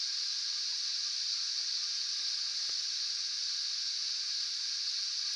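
A steady, high-pitched hissing drone that holds one even level throughout.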